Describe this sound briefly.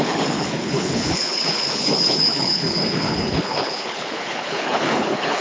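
Freight train of double-deck car-carrier wagons rolling past at close range: a steady rumble of wheels on rail, with high wheel squeal on the curve coming and going several times.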